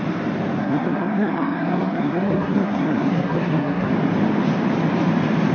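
Cabin noise of a Montreal Metro Azur rubber-tyred train pulling out of a station: steady rolling and traction noise that slowly grows louder as it picks up speed.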